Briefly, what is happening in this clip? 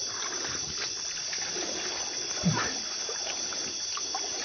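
River water trickling and flowing, under a steady high drone of night insects.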